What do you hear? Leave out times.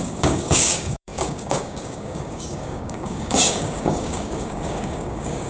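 Boxing gloves smacking against gloves and headgear during sparring.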